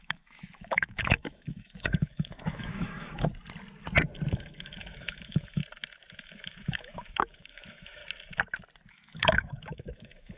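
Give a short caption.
Underwater gurgling and bubbling with uneven swells of water noise, broken by many short clicks and knocks from gear being handled.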